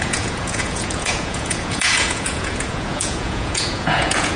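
Light clicks and crackles of a clear plastic blister pack being picked apart by hand, with one sharper click about two seconds in.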